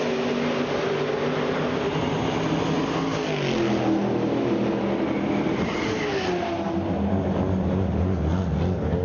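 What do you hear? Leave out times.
GT race car engines running at high revs on a circuit, the pitch dropping and climbing again a few times as the cars pass and change gear.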